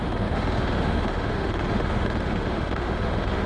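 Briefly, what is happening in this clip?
Helicopter in flight, heard from inside the passenger cabin: a steady, loud drone of engine and rotor, with a few constant whining tones over it.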